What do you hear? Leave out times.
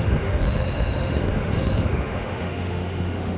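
Frigidaire window heat pump running in heat mode, a steady machine rumble with a thin high-pitched tone that cuts in and out.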